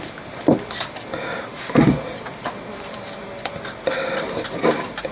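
Small kitchen knife cutting deep lengthwise slits into a fresh cucumber held in the hand: quiet, scattered crisp clicks, with two short louder sounds about a half and one and a half seconds in.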